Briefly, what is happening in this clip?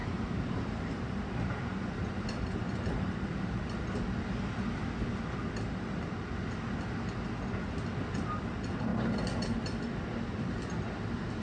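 Interior noise of a JR Kobe Line Special Rapid electric train running at speed: a steady rumble of wheels on rail.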